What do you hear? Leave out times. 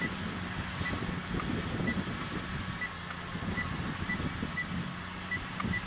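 New Holland TM120 tractor's diesel engine running steadily while ploughing.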